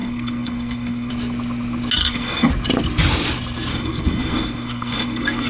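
Sprue cutters snipping white plastic model-kit parts off the sprue: one sharp snip about one and a half seconds in, then a few lighter clicks and a short rustle of the plastic parts tree in the hand.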